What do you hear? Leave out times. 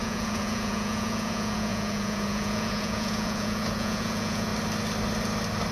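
Crawler bulldozer's diesel engine running under load as the blade pushes through brush and soil.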